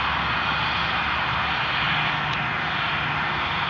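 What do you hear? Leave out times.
Jet engines of a Germanwings Airbus A320-family airliner running as it rolls along the runway after landing: a steady whine over a broad rush and a low rumble.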